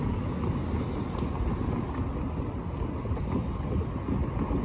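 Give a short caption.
Low rumble of a commuter train and a freight train rolling on, with road cars passing close by.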